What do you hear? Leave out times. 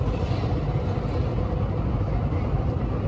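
City street ambience: a steady low rumble of traffic, with no single event standing out.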